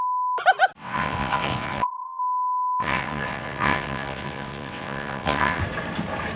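Two steady censor bleeps, a short one and then one about a second long. From about two and a half seconds in, hail clatters steadily against a window and the ground, with scattered sharper hits.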